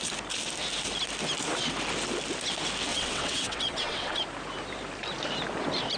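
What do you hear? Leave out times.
A stick scraping and raking hot sand and ash over fish buried in the coals of a fire pit.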